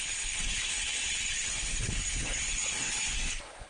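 Handheld hair dryer blowing, a steady rush of air with a thin high whine over it, switched off near the end.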